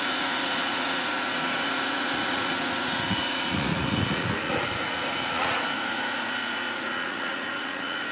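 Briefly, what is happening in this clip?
Bosch electric pressure washer running steadily, its pump motor giving a constant whine of several held tones over a hiss of spraying water.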